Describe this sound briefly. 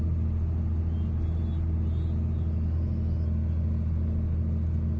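Large farm tractor's diesel engine running at a steady working speed, heard from inside the cab as an even, loud, low drone.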